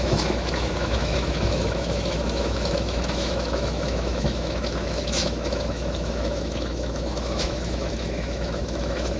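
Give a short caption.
Broth simmering under a glass lid in a skillet of bihon rice noodles as they soften: a soft, steady bubbling with a few light clicks.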